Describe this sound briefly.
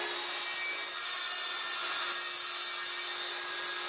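Makita 18V brushless cordless circular saw winding up with a short rising whine.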